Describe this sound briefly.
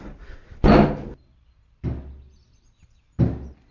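Yeast dough being slapped down onto a wooden table over and over during slap-and-fold kneading, which stretches the dough to build its gluten.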